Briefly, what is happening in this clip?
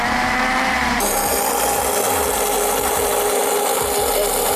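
Electric countertop blender running at speed, its motor whirring as it churns milk, ice cream and Oreo cookies into a thick milkshake.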